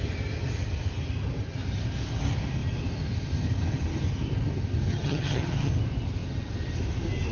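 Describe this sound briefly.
Double-stack intermodal well cars of a CN freight train rolling past.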